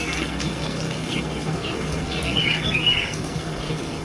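Small birds chirping in short, quick phrases, over a steady low hum.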